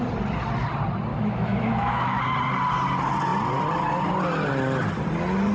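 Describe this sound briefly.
Several drift cars' engines revving hard, their pitch swinging up and down as the cars slide, with tyres squealing.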